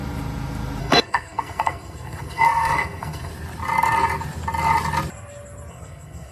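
Steel wrench working on the rusty pulley nut of an old air compressor pump: a steady low hum cuts off with one sharp metal clink just over half a second in, then a few light clinks and three short ringing metal scrapes.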